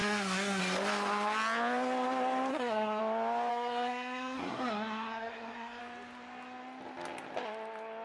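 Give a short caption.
Vauxhall Corsa rally car's engine pulling hard out of a slow chicane.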